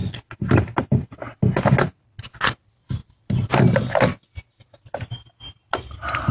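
A series of sharp plastic clicks and knocks from handling a plastic hard-case control box: its side latches are unclipped and the lid is lifted open.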